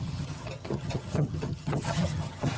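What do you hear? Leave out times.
A blue foam sleeping pad being unrolled and smoothed flat by hand on a carpeted platform: irregular soft thumps and scuffs.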